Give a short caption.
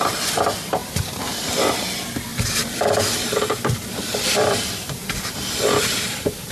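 Right front disc brake of a 1999 Honda Civic groaning as the spinning wheel is held lightly by the brakes.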